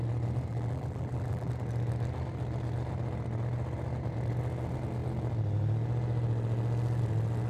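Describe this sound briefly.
Supercharged 521 cubic inch BAE Hemi on methanol, in a 1999 Holden VT Commodore doorslammer, idling with a steady deep lope.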